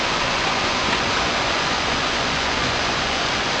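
Steady, even background hiss of room tone, with no sound from the unplugged workstation.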